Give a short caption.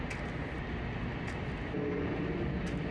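Steady low rumble of an engine running nearby, with scattered sharp clicks and knocks from cargo straps being thrown over a flatbed load.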